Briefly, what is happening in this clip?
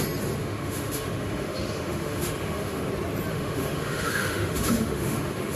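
Automatic napkin tissue production line running: a steady mechanical din of rollers, belts and motors with a constant hum, broken by a few sharp clicks.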